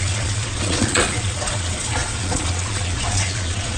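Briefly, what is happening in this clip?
Water running from a kitchen tap into the sink, over a steady low hum.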